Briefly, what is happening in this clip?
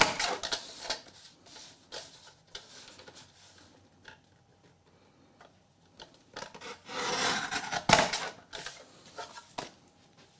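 Paper trimmer cutting the overhanging edge off a card.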